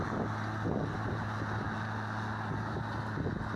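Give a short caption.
KhTA-250 tractor's D-262.2S2 six-cylinder diesel running steadily under load while pulling a disc harrow, with the rough clatter and scrape of the harrow discs cutting through soil.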